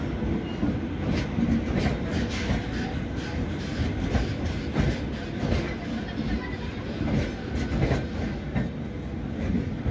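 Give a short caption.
Indian Railways LHB passenger coaches rolling past along the platform, their wheels clacking over rail joints.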